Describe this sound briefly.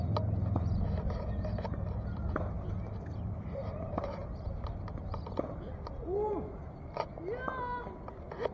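A tennis ball being struck and bouncing on a hard court.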